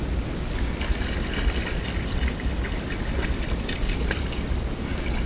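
A hooked fish thrashing and splashing at the water's surface as it is reeled in, faint, in short splashes from about a second in until near the end.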